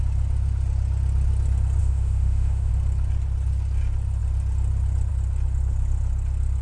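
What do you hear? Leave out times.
Cessna 172's piston engine and propeller running steadily at low taxi power, a constant low drone heard from inside the cabin.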